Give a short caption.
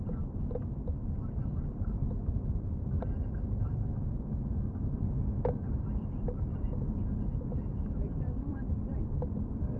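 Steady low rumble of a car's road and engine noise heard from inside the cabin while driving.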